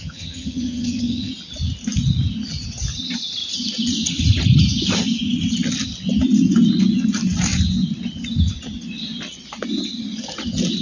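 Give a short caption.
Many small birds chirping and trilling in the woodland canopy, faint.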